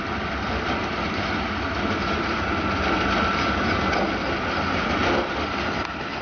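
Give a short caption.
An electric locomotive hauling a freight train of open wagons passing close by.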